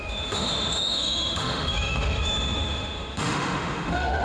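Volleyball game in a large gym hall: several sharp slaps of the ball being struck, mixed with players' steps on the floor.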